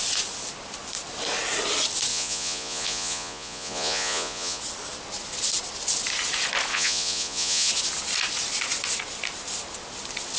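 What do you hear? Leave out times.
Paper being handled and creased by hand, with irregular rustles and sharp crinkles.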